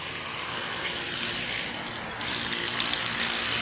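Steady hum of background road traffic, with a few faint light clicks about three seconds in.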